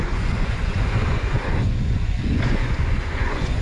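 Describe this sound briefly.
Wind buffeting the microphone while riding a mountain bike fast down a flow trail: a steady, loud rush with a deep rumble, dipping briefly a few times.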